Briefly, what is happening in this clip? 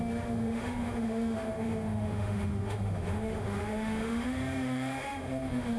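Race car engine heard from inside the cabin, pulling hard and revving up and down repeatedly as the car is driven flat out around a circuit.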